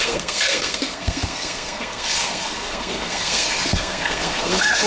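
Metal ladle stirring and scraping food in a wok over a wood fire, the wet contents sizzling, with a sharp knock of the ladle on the pan about four seconds in. A rooster starts crowing near the end.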